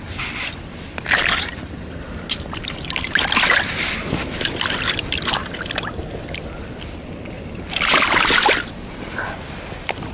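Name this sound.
water splashing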